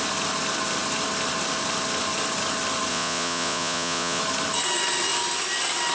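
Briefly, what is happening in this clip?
Large band sawmill blade cutting a teak log with a loud, hissing rasp.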